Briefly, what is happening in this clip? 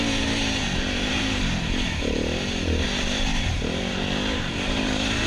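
Enduro motorcycle engine revving up and down again and again as it is ridden, its pitch rising and falling with the throttle.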